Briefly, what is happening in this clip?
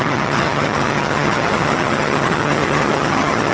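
Ocean surf breaking on the beach.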